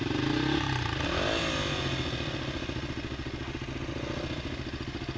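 Single-cylinder Honda dirt bike engines idling close by, with one engine revving up and falling back about half a second in before the steady idle goes on.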